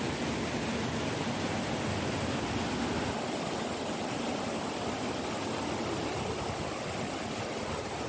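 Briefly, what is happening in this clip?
Steady rushing of a mountain river running over rocks and through rapids.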